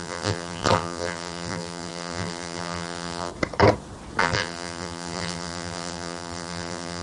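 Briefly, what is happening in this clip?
Wooden rolling pin rolling out dough on a granite countertop.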